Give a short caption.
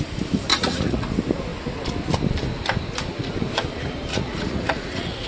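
A steel spoon clinking and scraping against steel pots and a plastic bowl as sauce is ladled over chopped onions and stirred.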